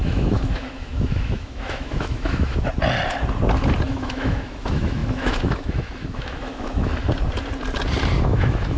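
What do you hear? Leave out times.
Mountain bike rolling fast downhill over dirt and rock: steady rumble of the tyres and wind buffeting the microphone, with frequent knocks and rattles as the bike hits bumps.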